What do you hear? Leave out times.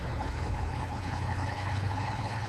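Heavy truck's diesel engine running steadily at low revs.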